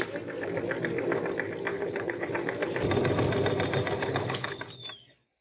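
Metal meat grinder crushing hard, brittle items into powder: a rapid, even run of crackling clicks over a steady grinding rattle. It stops suddenly near the end.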